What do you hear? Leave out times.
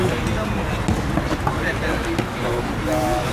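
A football being kicked: a few sharp thuds.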